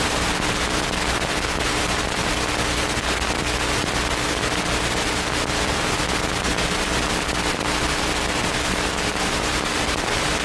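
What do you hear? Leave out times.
Steady hiss of an old film soundtrack with no programme sound on it, carrying a faint steady hum and scattered small clicks and pops.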